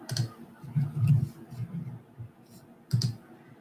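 Computer mouse and keyboard clicks: a handful of separate clicks as photos are brought up on a shared screen.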